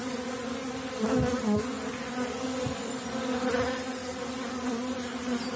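Honeybees humming from an open hive full of bees, a steady, even buzz from a strong colony. A couple of light knocks come about a second and a half to one and a half seconds in.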